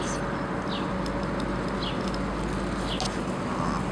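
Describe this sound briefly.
Cat gnawing on a thin dry twig: faint scattered crunching clicks.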